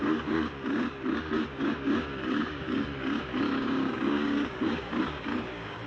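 Dirt bike engine running while being ridden, its revs rising and falling repeatedly with the throttle.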